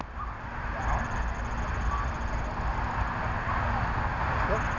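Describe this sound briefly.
Outdoor ambience dominated by a fluctuating low rumble of wind on the microphone, with indistinct distant voices.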